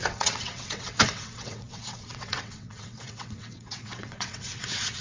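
Paper banknotes being handled and slipped into a plastic zip pouch in a ring binder: crinkling and rustling with small clicks, and one sharper tap about a second in.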